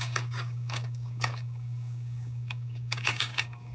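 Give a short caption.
Plastic clicks and knocks as a Duracraft DT-700U table fan is handled and turned around.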